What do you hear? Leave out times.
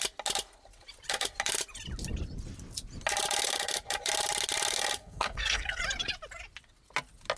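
Sharp knocks and clacks of plywood boards being fitted into a speaker cabinet.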